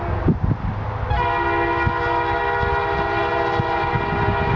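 Diesel locomotive's multi-chime air horn sounding a chord of several tones: a blast that stops under half a second in, then, after a short gap, a long blast starting about a second in. A low rumble runs underneath.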